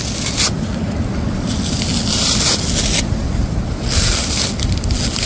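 Fluffy fibre fur being pulled and torn off a small toy by hand, rustling and tearing in several short scratchy spurts over a low steady rumble.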